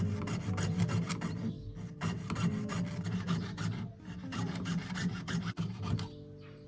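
Jeweller's piercing saw cutting through a 50 euro cent coin of Nordic gold alloy, in rapid rasping back-and-forth strokes. It pauses briefly twice and stops about six seconds in, as the centre disc is cut free.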